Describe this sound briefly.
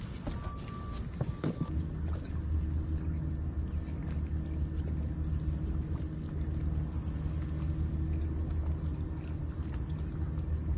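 Steady high-pitched insect drone from the shoreline vegetation.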